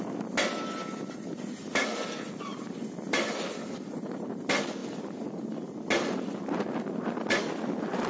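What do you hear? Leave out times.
Excavator-mounted pile hammer driving a steel sheet pile.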